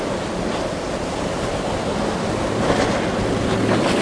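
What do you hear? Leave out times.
Waves breaking and churning water, with wind buffeting the microphone and a boat's engine running underneath, its tone coming and going.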